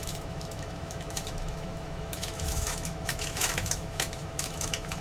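Wrapper of a 2020 Topps Heritage High Number baseball card pack being torn open and crinkled by hand: a run of short, sharp crackles, thickest around the middle, as the cards are pulled out.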